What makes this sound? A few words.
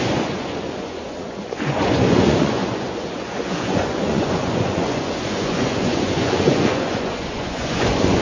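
wind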